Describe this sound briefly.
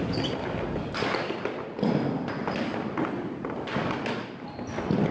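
Indistinct voices and shouts of people in a hall, coming in uneven surges, with occasional knocks and thumps of rope and a metal hose nozzle handled on a wooden floor.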